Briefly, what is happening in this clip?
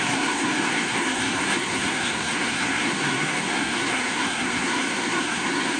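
Electric kitchen blender motor running steadily, blending fruit into juice.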